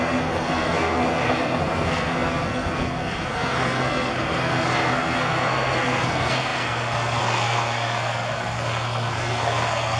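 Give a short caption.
ATR 72 twin-turboprop airliner's engines and propellers running as it taxis along the runway: a steady propeller drone over engine hiss.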